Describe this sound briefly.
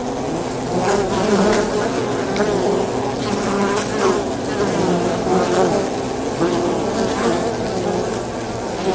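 Angolita paper wasps (Polybia occidentalis) buzzing at their nest: many wingbeat tones overlapping and wavering in pitch.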